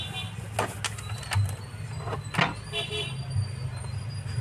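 Pliers clicking sharply a few times as they strip the insulation from an electric iron's indicator wire, the loudest click a little past the middle, over a steady low rumble. Two brief high chirps come in near the start and again after the loudest click.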